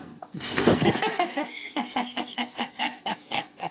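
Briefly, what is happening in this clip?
A toaster pops up with a sudden loud clack.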